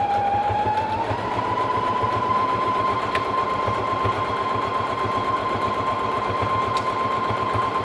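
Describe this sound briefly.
Computerised sewing machine stitching through fabric at speed.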